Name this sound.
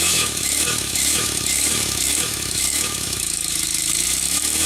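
motorcycle engine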